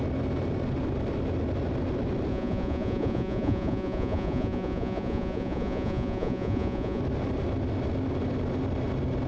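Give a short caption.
Propeller aircraft's engine and propeller heard from inside the cockpit in flight: a loud, steady drone.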